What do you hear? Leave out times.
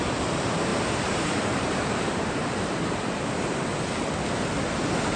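Steady rush of ocean surf and breaking waves.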